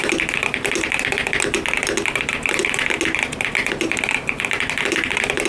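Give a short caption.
Steady typing on a Keychron Q1 aluminium mechanical keyboard with Kinetic Labs Salmon tactile switches, a dense run of deep-sounding key clacks.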